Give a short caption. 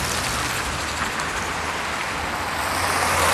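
City street traffic.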